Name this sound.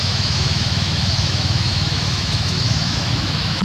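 ambient noise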